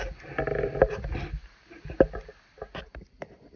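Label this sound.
camera handling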